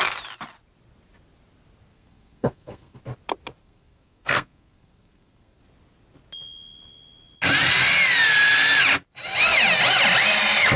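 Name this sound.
jigsaw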